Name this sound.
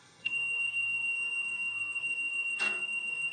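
REM pod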